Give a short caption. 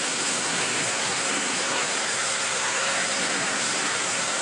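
Pet grooming dryer blowing air steadily onto a wet dog's coat: a loud, even rush of air with a thin steady motor whine.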